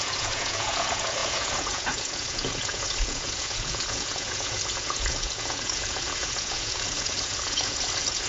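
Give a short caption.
Battered chicken pieces frying in a pan of hot oil: a steady bubbling sizzle.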